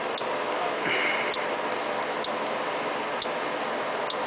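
iPhone 3GS on-screen keyboard key-click sounds as a password is typed slowly, one sharp tick about every second, not quite evenly spaced, over a faint steady hiss.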